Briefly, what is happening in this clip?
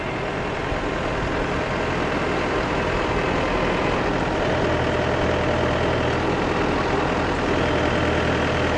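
Yanmar AW82GV rice combine harvester running steadily, engine and machinery together.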